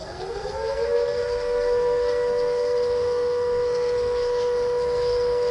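A siren winding up: its pitch rises over about a second and a half, then it holds a steady wail.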